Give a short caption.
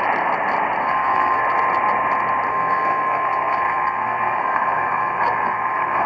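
Emergency Alert System signal received on a portable AM radio through heavy static.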